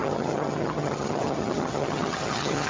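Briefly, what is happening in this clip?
John Deere combine harvester running while it cuts standing dry corn: a steady, dense machine noise with a constant crackle through it, and wind on the microphone.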